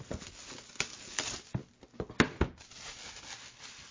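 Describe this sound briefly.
Cardboard boxes being handled by hand: long scrapes of cardboard rubbing and sliding on cardboard, with scattered knocks and taps as the boxes are set down and shifted.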